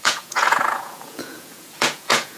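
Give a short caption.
Makeup items being handled between steps.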